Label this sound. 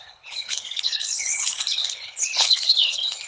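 footsteps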